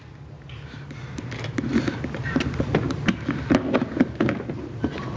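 Small metal clicks and rattles of a padlock being unlocked and taken off a box, beginning about one and a half seconds in and continuing in irregular bursts, with faint voices in the background.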